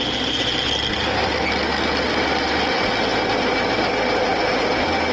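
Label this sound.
lathe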